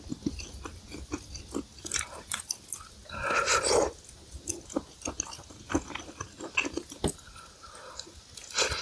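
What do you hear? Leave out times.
Close-miked chewing and crunching of food, with irregular wet clicks and crisp bites: a person eating with their mouth near the microphone.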